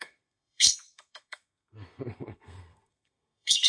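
Rosy-faced lovebird giving two short, shrill chirps, one about a second in and one near the end, with a man's low murmuring between them.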